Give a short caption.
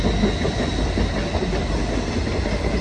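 BRB regional electric multiple unit pulling out and running away along the platform, with steady high-pitched whines and a whine that rises in pitch as it gathers speed, over the rolling noise of its wheels.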